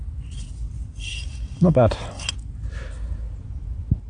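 A gloved hand rubbing and scraping soil off a dug-up glass bottle: two short scrapes in the first second and a half, before a brief spoken remark.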